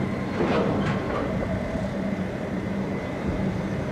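Heavy diesel truck engine running steadily with a low, even rumble, with a couple of sharp knocks about a second in.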